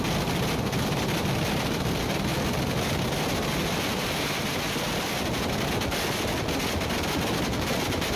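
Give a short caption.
Fireworks barrage (vedikettu).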